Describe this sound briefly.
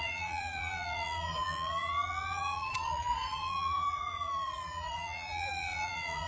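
Police motorcade sirens wailing.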